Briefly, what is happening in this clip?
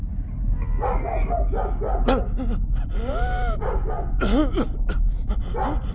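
Repeated short animal yelps and whines, rising and falling in pitch.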